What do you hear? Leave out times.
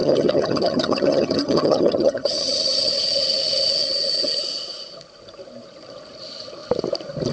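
Scuba diver breathing through a regulator underwater. Three slow breath cycles.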